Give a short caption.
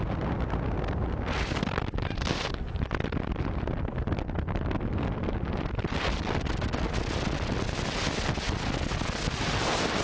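Wind buffeting the microphone of a camera on a moving motor scooter, surging in gusts over the low rumble of the scooter running.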